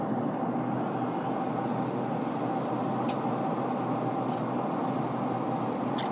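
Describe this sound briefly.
Steady in-cabin noise of a Boeing 747-400 in climb, from a seat over the wing.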